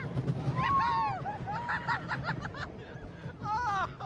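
Roller coaster riders screaming, whooping and laughing, several voices overlapping, over the low steady rumble of the steel coaster train running along its track.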